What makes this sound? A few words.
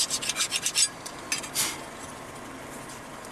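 file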